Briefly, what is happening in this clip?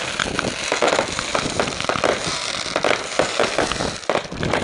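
Fireworks going off at close range.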